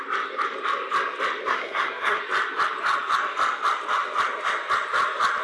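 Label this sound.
model train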